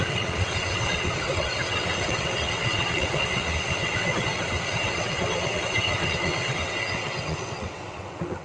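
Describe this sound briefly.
Passenger train coaches running past on the track.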